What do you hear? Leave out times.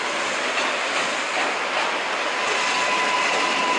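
A regional electric multiple unit passing at close range: a steady running rumble that builds up, with a thin high whine and pairs of sharp clicks as its wheels cross rail joints.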